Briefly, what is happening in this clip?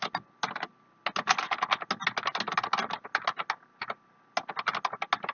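Typing on a computer keyboard.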